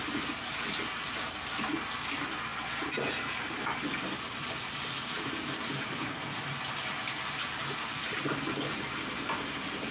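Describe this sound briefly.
Kitchen faucet running steadily into a sink as dishes are washed by hand, with a few sharp clinks and clatters of dishware.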